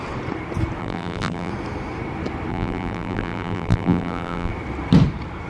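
Steady outdoor background noise, with a sharp click about four seconds in and a louder knock about a second later.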